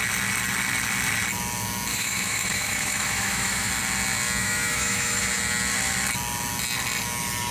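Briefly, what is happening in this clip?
Handheld rotary tool running steadily as it engraves a thin metal headband plate.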